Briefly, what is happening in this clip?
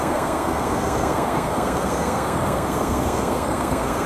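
Outdoor ambience of a steady low rush.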